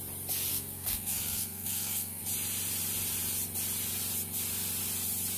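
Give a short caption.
Air compressor running with a steady hum under a constant high hiss of compressed air.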